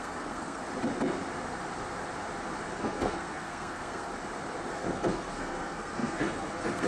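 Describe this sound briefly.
Mugunghwa-ho passenger train running on the rails, heard from inside its last car.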